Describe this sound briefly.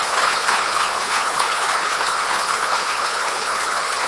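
Audience applauding steadily.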